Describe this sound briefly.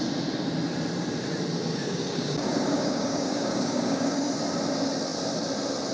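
Pilatus PC-12's single Pratt & Whitney PT6A turboprop engine and propeller running at taxi power as the aircraft taxis, a steady noise that grows louder as it comes nearer.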